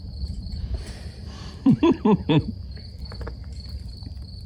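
Crickets chirping steadily in a high, continuous trill. About two seconds in, a person's voice gives four quick, short sounds in a row.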